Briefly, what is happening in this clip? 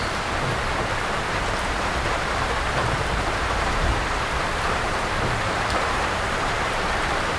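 Steady rain falling, an even hiss.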